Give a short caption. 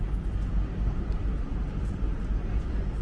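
Retro toast-sandwich vending machine at work.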